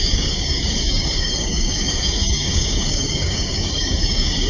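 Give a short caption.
Crickets chirping in a steady, evenly pulsing chorus, with other insects trilling high and steady. A few short, falling owl hoots sound through it.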